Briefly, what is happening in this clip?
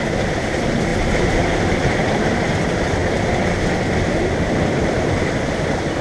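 Water rushing along the hull of a sailboat under way, with wind.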